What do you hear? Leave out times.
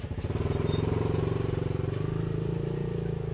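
A small engine running steadily with an even pulse.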